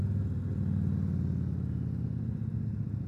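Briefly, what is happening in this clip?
Harley-Davidson Tri-Glide trike's V-twin engine running under way, heard from the rider's seat, with a low steady exhaust note.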